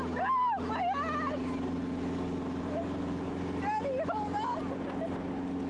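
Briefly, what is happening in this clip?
A tank's engine running loud and steady as the tank drives.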